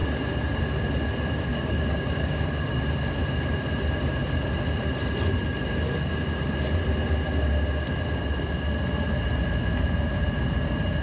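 A machine motor running steadily: a low hum under an even hiss, with two steady high whines.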